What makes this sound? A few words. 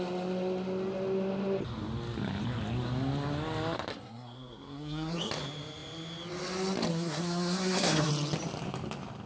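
rally car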